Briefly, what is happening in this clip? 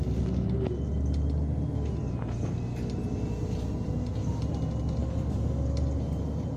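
Irisbus Citelis 12M city bus heard from inside while it drives: its Iveco Cursor 8 diesel engine and Voith automatic gearbox run with a low drone that shifts with speed, and a thin high whine slowly rises and falls.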